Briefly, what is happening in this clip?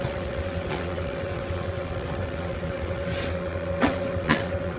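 Steady hum of kitchen equipment with two held tones, broken by a few light knocks and clicks of plates or utensils.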